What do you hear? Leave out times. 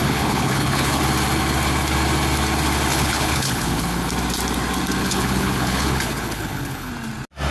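Caterpillar D5K XL crawler dozer's diesel engine running steadily under load, with scattered sharp cracks and knocks as the machine works through brush and loose soil.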